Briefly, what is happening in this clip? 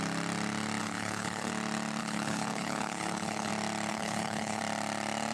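Cub Cadet garden tractor engine running hard under load while it pulls a weight-transfer sled.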